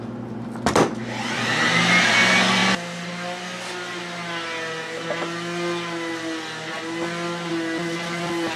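A sharp click about half a second in, then a loud hiss lasting about two seconds that cuts off suddenly, typical of a gas torch being lit. After it comes a quieter steady sound with held, slightly wavering tones.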